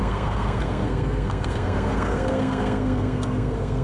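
Street traffic: a motor vehicle's engine running close by over a steady low road rumble, its note strengthening a little in the middle. A few light clicks sound over it.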